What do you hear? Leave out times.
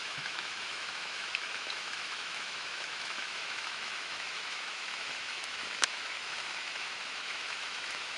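Steady rain.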